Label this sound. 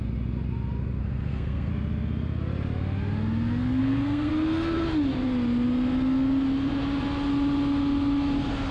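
motorcycle engine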